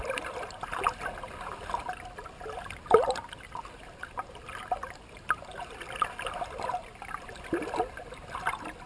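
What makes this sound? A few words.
water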